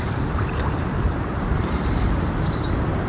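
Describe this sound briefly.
Steady low rumble of wind on the microphone.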